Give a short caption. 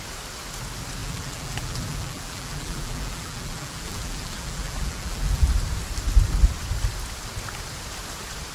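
Soft, steady rainfall hissing, with several low rolls of thunder rumbling up and fading away.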